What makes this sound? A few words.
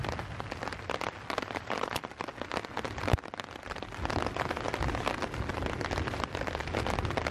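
rain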